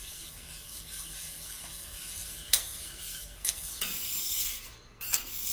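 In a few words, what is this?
spatula on griddle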